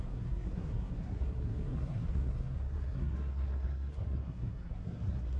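Steady low rumble of car engines and exhausts idling and moving.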